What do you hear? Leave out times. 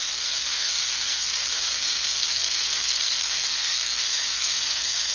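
A steady high hiss, even throughout, with nothing else standing out.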